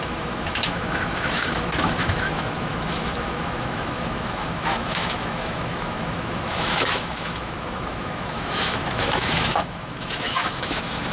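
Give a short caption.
Foam board being handled and pressed together during gluing: scattered scrapes, rustles and light knocks over a steady background hum.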